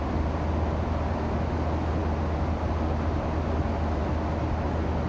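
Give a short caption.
Steady low drone of tugboat engines, with a constant rushing noise over it.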